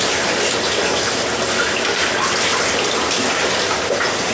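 Kitchen tap running steadily as a whole raw chicken is washed under it in the sink.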